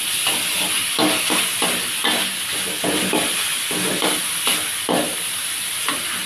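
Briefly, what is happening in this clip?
Metal spatula scraping and knocking against a thin metal wok in quick, irregular strokes while minced pork and garlic sizzle steadily in the hot oil.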